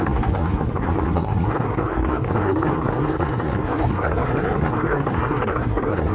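Loud, steady wind buffeting the microphone of a camera riding on a moving scooter, a dense rumble with no breaks.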